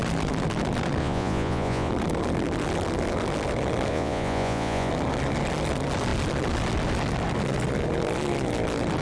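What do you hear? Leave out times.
Motocross bike engines heard onboard: the rider's own bike revs hard and its pitch rises and falls through the gears, mixed with the engines of the surrounding pack of bikes.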